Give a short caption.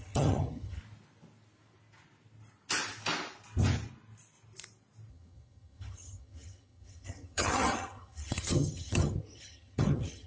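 Hinged doors of a built-in wardrobe being swung open and shut, giving a string of sharp knocks and thuds.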